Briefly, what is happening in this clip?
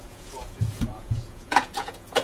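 Trading-card box being handled and opened by hand.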